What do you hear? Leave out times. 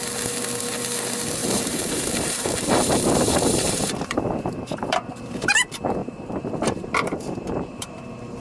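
Stick-welding arc on a 7018 electrode, crackling and hissing steadily as a cap pass is run around a steel pipe-to-deck weld.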